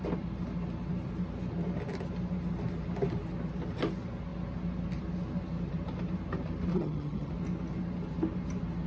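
Occasional faint clicks and taps of a boombox's plastic cabinet being handled and pressed back together, a few sharp clicks, the loudest about four seconds in, over a steady low hum.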